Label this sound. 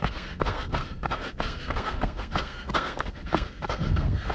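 footsteps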